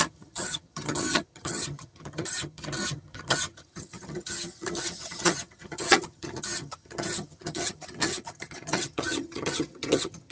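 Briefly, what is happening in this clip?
DeWalt cordless drill-driver driving screws one after another through a fibreboard sheet into a wooden frame, its motor running in many short bursts.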